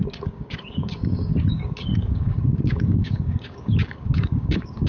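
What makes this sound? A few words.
outdoor ambience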